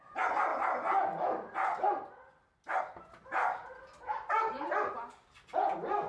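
A dog barking repeatedly in loud, quick bursts, with short pauses about two and a half and five and a half seconds in.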